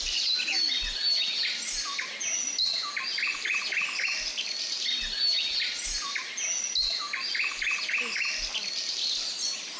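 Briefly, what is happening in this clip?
Chorus of wild birds chirping and singing.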